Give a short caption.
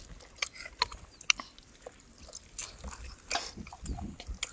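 A person chewing and biting a meal of noodles and seafood close to the microphone: many small wet clicks and crunches.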